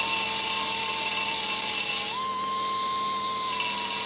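Mini belt sander with an 80-grit belt grinding into 3/16-inch steel plate: a steady high whine over hiss. The pitch sags, jumps back up about two seconds in, and sags again near the end. The light tool is too weak for steel this thick, which the owner finds shreds its belts without getting far.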